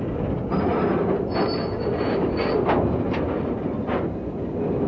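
Coal hopper cars rolling slowly along the track, a steady rumble of wheels and trucks. A thin high wheel squeal runs from about a second in to nearly three seconds, followed by a few short sharp squeaks or clanks.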